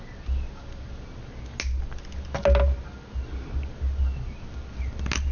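Bonsai knob cutters snipping old stubs off a Japanese maple's branches, the rounded jaws biting into the wood: three sharp snips, two about a second apart near the middle and one near the end.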